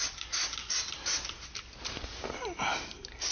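Trigger spray bottle of Simple Green cleaner squirting in a quick series of short hissing sprays, about eight or nine, onto a motorcycle exhaust header.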